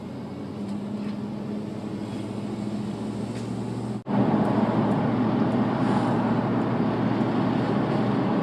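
Steady engine hum and road noise of a moving car heard from inside the cabin. About four seconds in it cuts out for an instant and comes back louder, with more tyre rumble.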